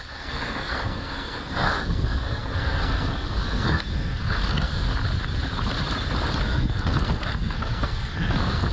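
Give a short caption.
Mountain bike descending a dirt trail at speed: wind rushing over the microphone and tyres rumbling on the ground, with scattered knocks and rattles from the bike over the rough trail.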